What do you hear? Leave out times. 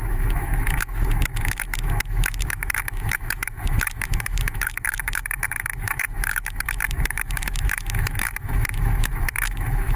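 Wind and road vibration on a bicycle-mounted camera riding a dirt road: a loud, steady low rumble with constant fine rattling clicks.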